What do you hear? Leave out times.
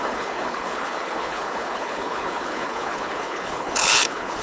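River water running steadily.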